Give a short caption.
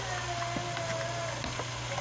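Ring-tailed lemur handling its covered plastic food bowl while eating.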